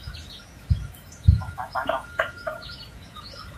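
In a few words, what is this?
fish splash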